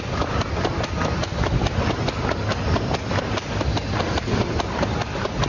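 Heavy battle ropes whipped in fast waves, slapping the rubber gym floor in a quick steady rhythm of several slaps a second.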